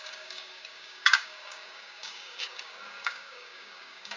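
A knife scraping around the inside of an aluminium foil baking cup to loosen a baked chocolate cake, with the foil crinkling and a few sharp clicks and clinks. The loudest clink comes about a second in.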